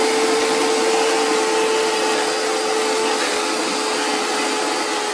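Chainsaw engine running steadily, with a constant droning tone that drops slightly in pitch about three and a half seconds in.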